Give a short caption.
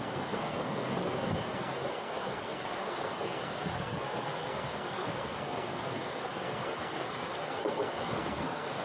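Creek water running steadily over rocks, a constant even rush.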